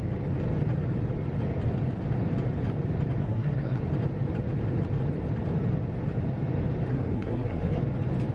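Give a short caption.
Steady engine and airflow noise heard inside the cabin of a Boeing 777 airliner in flight on its descent, a loud, even low rumble with a faint steady hum above it.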